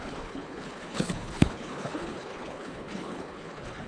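Steady rush of creek water, with two brief sharp sounds close together about a second in.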